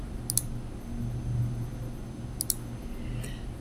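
Two computer mouse clicks, about half a second in and again near three seconds, over a faint steady low hum.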